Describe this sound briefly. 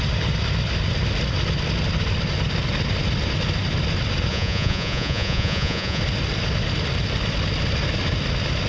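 Grumman F7F Tigercat's two Pratt & Whitney R-2800 radial engines idling steadily, propellers turning, heard close up in front of the aircraft.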